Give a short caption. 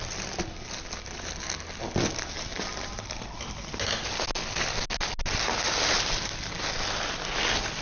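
Thick black plastic parcel wrapping crinkling and crackling as it is handled and pulled open by hand.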